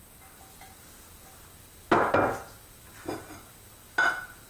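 Upturned ceramic slow-cooker crock knocked down against a plate and wooden counter to shake a baked banana cake loose: two sharp knocks close together about two seconds in, a fainter one, then another near the end, each ringing briefly.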